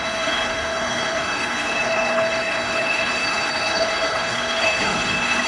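FPEC vacuum paddle blender's lid drive running as the stainless steel lid lowers shut: a loud steady machine whine with several fixed high tones over a running hum.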